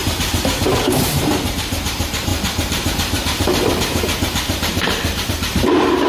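Bottle-packaging conveyor and its machinery running with a steady fast rattle, broken by a few short clatters of plastic bottles being handled on the line.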